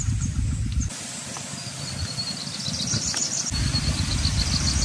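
Outdoor rural ambience with a low rumble, likely wind on the microphone. The rumble drops away about a second in and returns near the end. Rapid, high chirping starts about two seconds in.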